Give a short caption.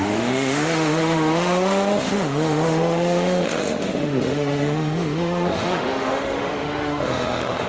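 Rally car, a Mitsubishi Lancer Evolution, accelerating hard out of a corner.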